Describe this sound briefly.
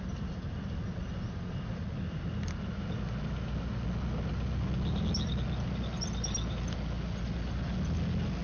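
Tracked armoured vehicles and main battle tanks driving past, a loud, steady deep rumble of engines and tracks.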